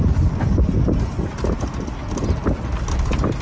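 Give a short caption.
Vehicle moving along a rough road, heard from inside the cabin: a steady low rumble of engine and road with frequent irregular knocks and rattles from bumps.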